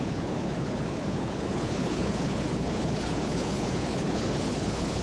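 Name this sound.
rapids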